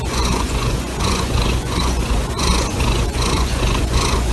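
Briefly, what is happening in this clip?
Domestic cat purring faintly right by the microphone, a steady low rumble with an even pulsing.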